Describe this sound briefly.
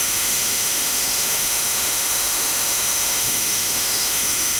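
Shop vacuum motor spinning up and running steadily with a loud hiss, while a metal lathe turns the outer diameter of a fibre-reinforced phenolic gear blank.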